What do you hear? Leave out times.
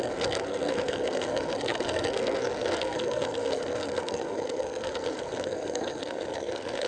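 Bicycle rolling along an asphalt road, heard from a camera on the bike: a steady rumble of tyre, rattle and wind noise with many small clicks.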